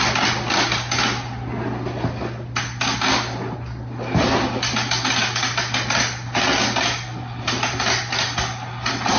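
Hot Wheels Ultimate Garage Robo T-Rex toy moving up its plastic garage tower: rapid plastic clicking and rattling in repeated bursts of a second or two, with short pauses between them.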